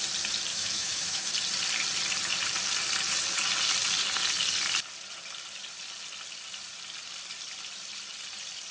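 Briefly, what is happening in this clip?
Minced-meat kebabs shallow-frying in hot oil in a pan: a steady sizzle.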